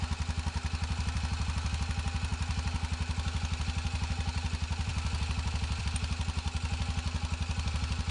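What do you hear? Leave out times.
Engine idling steadily, a rapid, even low pulse that does not change.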